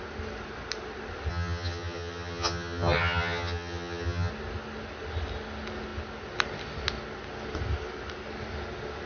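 Knockoff Lego-style plastic bricks being handled and pressed together by hand: a few sharp plastic clicks and soft knocks, over a steady low hum.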